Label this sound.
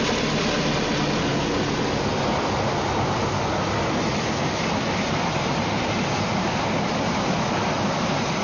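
train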